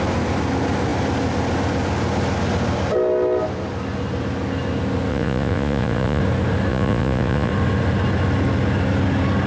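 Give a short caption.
Amtrak passenger train of bilevel cars rolling slowly past with its Genesis P42DC diesel locomotive running steadily.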